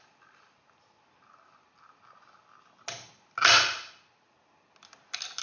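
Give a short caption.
Printing mechanism of a Monforts industrial counter worked by its hand lever.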